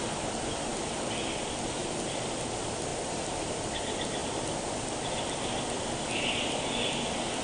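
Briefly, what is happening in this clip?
Steady outdoor hiss from a nest-cam microphone.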